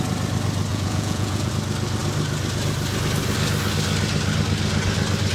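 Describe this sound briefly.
Long freight train rolling past.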